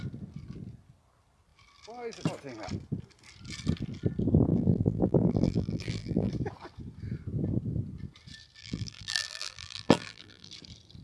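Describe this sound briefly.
A metal cocktail shaker clinks and knocks a few times, in a short cluster, as its tins are worked on to break the vacuum seal that has stuck them together. Voices are heard around it.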